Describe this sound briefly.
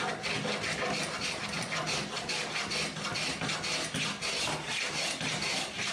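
Stanley hand plane taking short, rapid strokes across the oak edge of a picture frame, shaving the miter splines flush.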